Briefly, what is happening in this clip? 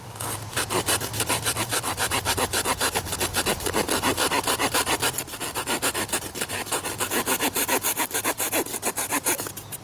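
A Leatherman Rebar multitool's small saw blade cutting through a thin stick of scrap wood in quick back-and-forth strokes.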